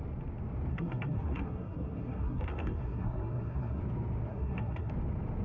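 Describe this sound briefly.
Cabin sound of a moving coach bus: a steady low engine and road drone, with frequent short rattles and creaks from the interior fittings.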